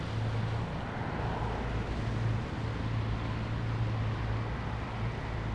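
Steady low engine drone with a constant hum, over a wash of noise.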